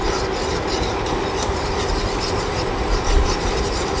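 Wire whisk stirring thick cheese sauce in a pan, its wires rubbing and scraping faintly and steadily against the pan.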